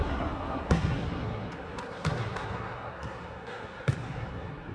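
Futsal ball being kicked and bouncing on a hard indoor court: a few sharp thuds, the loudest about four seconds in, each echoing in the large hall.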